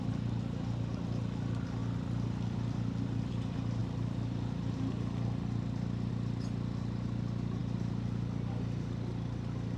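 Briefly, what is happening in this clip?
A steady, unchanging low engine hum, like motors idling.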